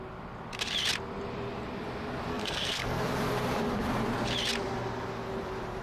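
A short, sharp click sounds three times, about two seconds apart, over a steady low drone. The drone swells slightly and begins to fade near the end.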